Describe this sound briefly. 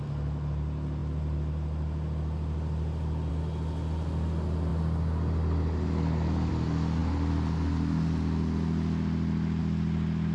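A motor vehicle's engine running.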